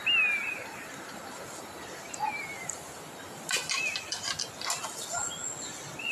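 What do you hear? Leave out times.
Bow shooting: three sharp snaps of a bowstring releasing arrows, spread well apart, with clusters of lighter clicks and rattles in between. Faint short falling bird chirps repeat in the background.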